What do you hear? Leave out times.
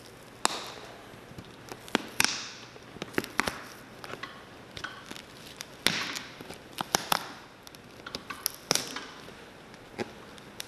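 Hand tools prying and cutting a glued leather sole off a cowboy boot: irregular sharp clicks, snaps and short scraping tears as the sole comes loose.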